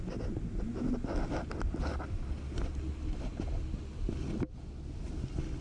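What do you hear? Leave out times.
Wind buffeting the microphone over a steady low hum, with scattered small knocks and clicks.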